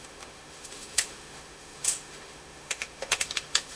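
Light, sharp clicks of a T30 Torx bit being fitted into a cordless drill: two single clicks, then a quick run of clicks near the end.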